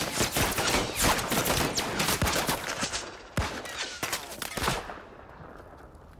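Heavy automatic gunfire: a dense volley of rapid shots, with bullets striking a car. It thins out and stops about four and a half seconds in, leaving a faint hiss.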